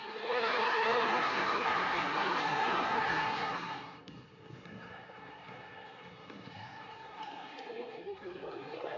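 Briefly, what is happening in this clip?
A basketball being dribbled on a hardwood gym floor, with players' and spectators' voices in the hall.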